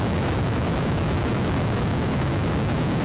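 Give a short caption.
Twin T53 gas-turbine engines of a 51-foot Outerlimits powerboat running at high speed, a loud, steady, deep rush with no change in pitch.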